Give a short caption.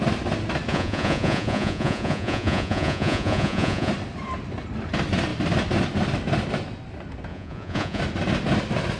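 Freight train cars rolling past close by, steel wheels clickety-clacking over the rail joints.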